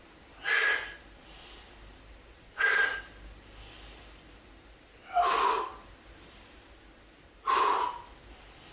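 A man breathes out hard in five short, forceful breaths, about one every two to two and a half seconds. This is the effort of holding a static plank on straight arms.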